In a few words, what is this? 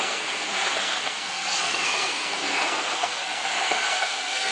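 train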